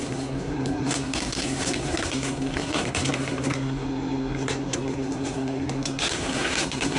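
Sheets of paper handled and unfolded by hand, a run of crisp rustles and small clicks that come in short flurries, over a steady low hum.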